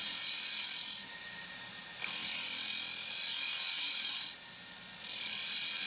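Square cutter scraping a spinning workpiece on a wood lathe: three hissing cuts, the middle one the longest, over the steady hum of the running lathe.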